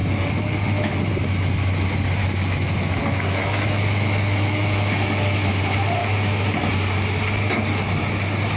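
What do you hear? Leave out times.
Kobelco hydraulic excavator's diesel engine running steadily as it digs sand and swings the bucket to load a dump truck, with a few short knocks from the bucket and soil.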